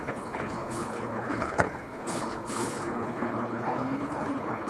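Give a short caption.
McNeilus automated side-loader garbage truck at work: the diesel engine runs and revs up and down repeatedly as the hydraulic arm grabs, lifts and tips a cart into the hopper. Clanks and knocks from the arm and the cart come through, with short air hisses.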